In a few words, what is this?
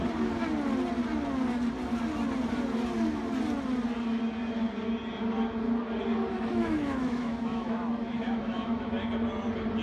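race car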